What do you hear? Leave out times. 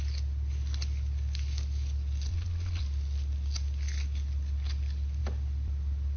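Hands working glittery slime and loose glitter in a glass tray: scattered crackling and crinkling.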